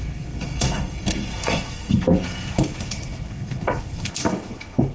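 Mahjong tiles clacking on a wooden table and against each other: a string of sharp, irregular knocks, about two a second.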